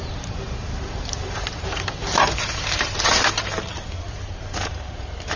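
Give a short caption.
Handling noises from a plastic mixer-grinder housing being turned over and moved about.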